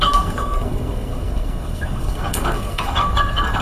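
Silicone whisk stirring melted cocoa butter in a glass measuring cup: faint soft taps and clinks against the glass, with one sharper click about two and a half seconds in.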